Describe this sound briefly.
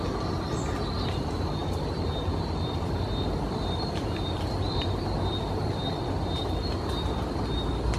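Forest ambience: a faint steady high trill throughout.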